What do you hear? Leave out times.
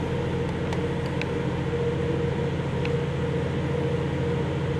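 Steady machine hum, like a fan or ventilation unit running, with a few faint clicks.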